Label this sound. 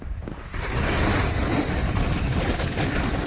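snowboard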